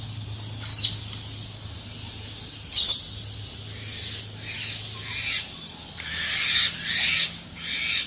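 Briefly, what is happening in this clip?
Parrots calling.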